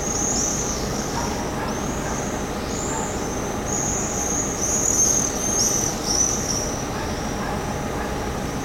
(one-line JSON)
{"title": "Pl. de la Minoterie, Molenbeek-Saint-Jean, Belgique - Rec du matin", "date": "2022-06-30 08:20:00", "description": "Between traffic noise and small birds. A soundscape. Record with : Zoom H8.", "latitude": "50.86", "longitude": "4.34", "altitude": "18", "timezone": "Europe/Brussels"}